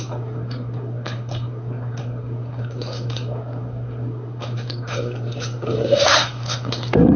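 A steady low hum with faint scattered clicks, then a rushing sound that rises in pitch about six seconds in, followed by a couple of loud, sharp knocks near the end.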